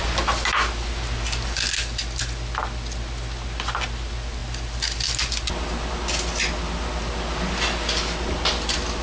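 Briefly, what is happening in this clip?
A small kitchen knife trimming the stem ends of Brussels sprouts and picking off their outer leaves: irregular crisp snips and clicks, with the odd tap on the cutting board.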